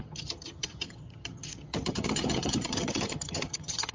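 Small hand wrench clicking and clinking against the nuts and steel awning bracket as the mounting nuts are tightened by hand, a run of quick metal clicks that gets busiest and loudest about halfway through.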